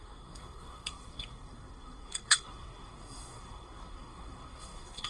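Scattered light clicks and small metal taps of a ratcheting wrench working fittings on a brass booster pump head, with one sharper click about two and a half seconds in, over a low steady hum.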